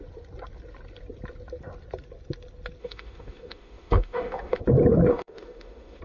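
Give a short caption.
Muffled underwater sound from a camera below the surface: a wavering hum with gurgling water noise, broken by four loud, sharp knocks.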